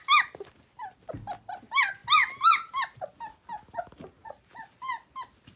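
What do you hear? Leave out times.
Three-week-old puppies squealing and whimpering.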